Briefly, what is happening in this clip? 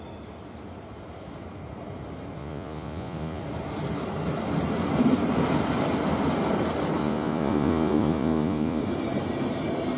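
Locomotive-hauled SBB passenger train with white coaches running past along the platform track.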